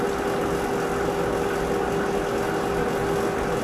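Steady background hum with a constant mid-pitched tone over a faint hiss.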